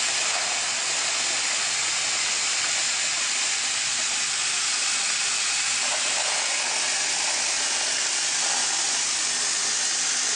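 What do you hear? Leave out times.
Vibrating rivet-cleaning conveyor running steadily, a low hum under a continuous metallic rattle of steel blind rivets shaking across its perforated mesh tray.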